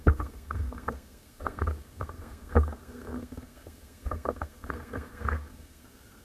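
Handling noise from a small action camera being turned in the hand: irregular clusters of knocks and rubbing thumps on the microphone, stopping about five and a half seconds in.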